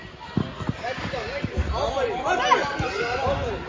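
Several children shouting and calling out over one another, loudest in the second half, mixed with a few dull thumps of a soccer ball being kicked on turf.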